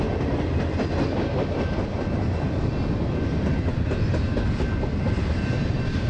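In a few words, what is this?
freight train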